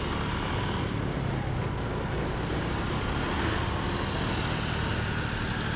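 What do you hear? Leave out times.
Steady road-traffic noise of a busy city street, a continuous low rumble of passing vehicles with no pauses.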